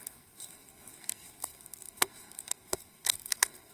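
Latex condom being stretched and worked over a Glock pistol's polymer grip by hand: scattered small clicks and snaps of rubber and plastic, with a quick run of them a little past three seconds in.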